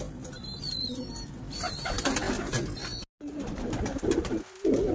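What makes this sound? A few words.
pigeon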